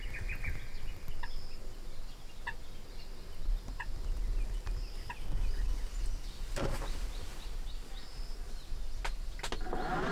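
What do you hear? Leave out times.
Birds chirping outside over a steady low rumble.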